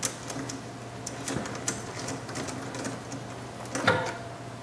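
Hand wrench working the nut on a car battery's negative terminal clamp to disconnect it: a series of light metallic ticks and clicks, with a louder clack about four seconds in.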